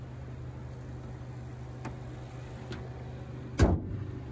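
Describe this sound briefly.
The Mazda3's SkyActiv petrol engine idling steadily and smoothly.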